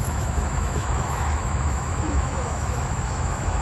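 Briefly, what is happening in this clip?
Steady high-pitched chirring of insects, with a low rumble underneath.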